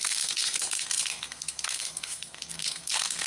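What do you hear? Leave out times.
Foil wrapper of a Panini Adrenalyn XL trading-card booster pack crinkling and tearing as it is handled and opened by hand, a dense run of irregular crackles.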